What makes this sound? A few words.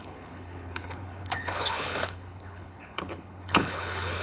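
cordless drill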